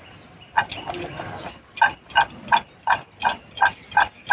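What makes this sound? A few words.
steel bowl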